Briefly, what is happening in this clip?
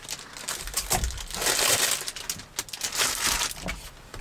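Food packaging being handled at a table: plastic wrappers and a cooking sheet crinkling and rustling.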